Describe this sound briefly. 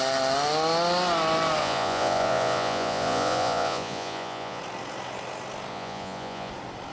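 Two-stroke chainsaw cutting through a fallen tree trunk, its engine pitch rising and falling as the chain bites into the wood.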